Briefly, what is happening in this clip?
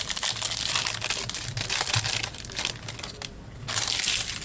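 Foil wrapper of a Topps Chrome baseball card pack being torn open and crinkled by hand.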